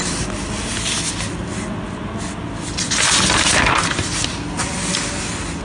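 Notebook pages being turned and pressed flat by hand: a short paper rustle at the start and a longer, louder one a little over two and a half seconds in.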